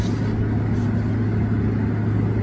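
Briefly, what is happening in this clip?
Steady low hum of a running air conditioner.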